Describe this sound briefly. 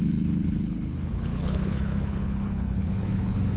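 ATV engine running under way, a steady low drone whose pitch and level rise and fall.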